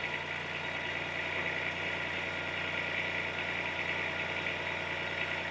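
Engine of the lifting machine running steadily at an even, constant speed while the suspended generator set is lowered onto its pad.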